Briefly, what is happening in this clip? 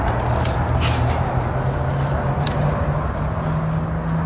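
Steady low hum with a handful of short, sharp clicks scattered through it.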